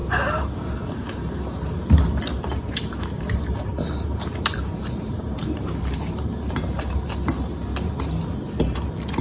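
Forks clicking and scraping on plates of chow mein, with close-up chewing of the noodles, and a single dull knock about two seconds in.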